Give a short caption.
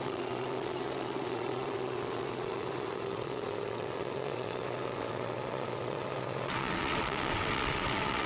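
CLAAS Mega 204 Dominator combine harvester running steadily while cutting and threshing wheat: an even engine and machinery hum with a few held tones.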